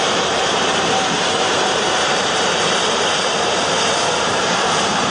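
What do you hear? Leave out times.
Boeing 787-8 airliner's jet engines at takeoff thrust, a loud steady roar mixed with the hiss of spray thrown up on the wet runway.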